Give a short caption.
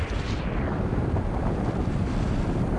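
Wind buffeting the camera microphone in flight under a paraglider.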